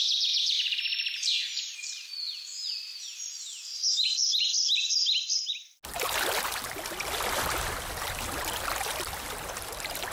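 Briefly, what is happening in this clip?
Birdsong.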